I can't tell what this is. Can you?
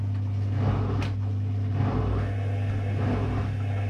Sound effects > Objects / House appliances
The washing machine. Several different spin cycles.
The sound of multiple washing and drying cycles. Recorded from a close distance. The ZOOM F5Studio recorder was used.